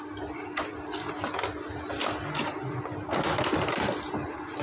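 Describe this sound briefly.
Cardboard box and clear plastic inner tray being handled: rustling, scraping and clicking.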